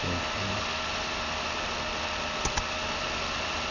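Steady background hum and hiss. It opens with a brief snatch of a voice, and two quick clicks come close together near the end of the third second.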